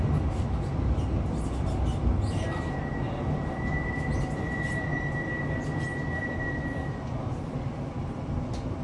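Tram running on rails heard from inside the car: a steady low rumble with scattered clicks from the wheels. A thin steady wheel squeal sets in about two seconds in, as the tram takes a curve, and stops about five seconds later.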